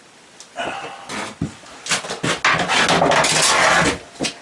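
A long metal mounting rail being handled against a wall and solar panel: scrapes and knocks, with a louder stretch of scraping and clanking in the middle and a few lighter knocks near the end.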